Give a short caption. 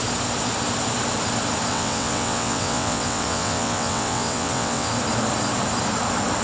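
Crickets chirping in a steady, high, unbroken trill.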